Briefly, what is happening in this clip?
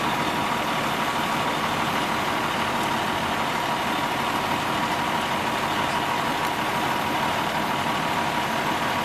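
Fire truck diesel engines running steadily, with a steady high whine over the engine drone.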